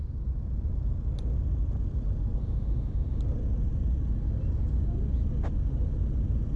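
Steady low rumble of a car just ahead, with a few faint clicks.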